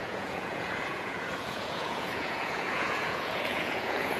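Road traffic noise, a steady hiss of passing vehicles that swells as one goes by about halfway through, then eases.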